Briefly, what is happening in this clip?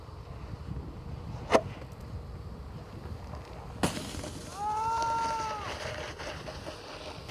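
Wind rumbling on the microphone.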